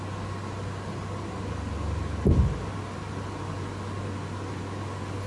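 Steady low electrical hum and hiss, with one dull thump about halfway through.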